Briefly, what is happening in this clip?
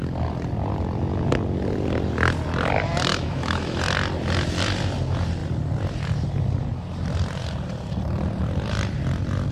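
Yamaha Raptor 700 ATV's single-cylinder four-stroke engine running under way, a steady low drone.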